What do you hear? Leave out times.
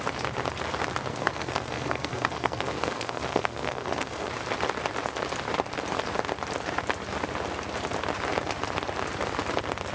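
Steady rain falling: a dense, even hiss of drops hitting hard surfaces.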